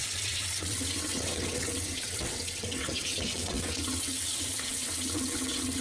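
Kitchen faucet running a steady thin stream into a stainless-steel sink and down the open drain, a trickle run to test the newly fitted drain for leaks.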